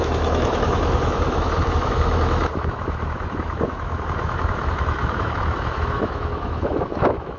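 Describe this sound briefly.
Massey Ferguson 35 tractor engine running steadily under load while pulling a plough.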